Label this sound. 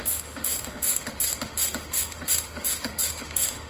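ratchet wrench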